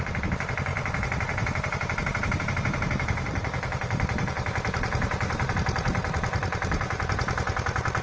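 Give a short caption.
Lombardini LDA96 single-cylinder air-cooled diesel of a Pasquali 946 tractor running steadily while the tractor works across plowed ground, a rapid, even chugging of exhaust pulses.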